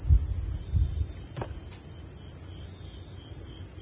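Crickets trilling steadily in a continuous high-pitched insect chorus, with a few soft low thumps underneath.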